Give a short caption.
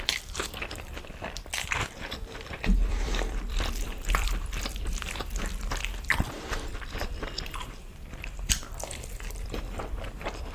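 Close-miked eating sounds of chicken curry and rice: biting and chewing.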